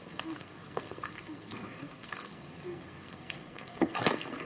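Water dripping and trickling in a plastic baby bathtub as it is poured from a cup over an infant's head, with a few louder splashes from about three and a half seconds in.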